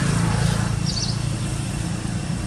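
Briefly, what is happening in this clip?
Low rumble of a motor vehicle's engine running nearby.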